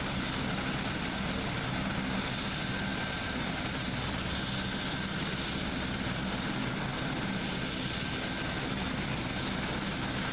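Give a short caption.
AgustaWestland HH-101A Caesar helicopter running on the ground with its main rotor turning: its three turboshaft engines and rotor give a steady rush with a constant high turbine whine.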